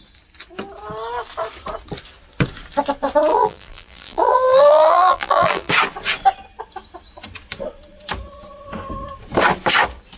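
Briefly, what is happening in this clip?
Domestic hen clucking.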